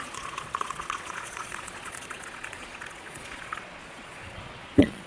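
Freshly pressed coffee poured from a JetBoil Flash cooking cup into a cup: a splashing, trickling pour for about four seconds that then stops. A single sharp knock comes near the end.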